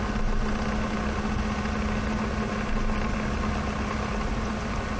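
A steady low hum with an even hiss, a constant background drone, with faint soft bumps about half a second and three seconds in.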